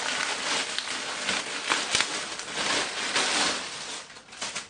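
Clear plastic clothing packaging bag crinkling and crackling as it is pulled open by hand, dying away near the end.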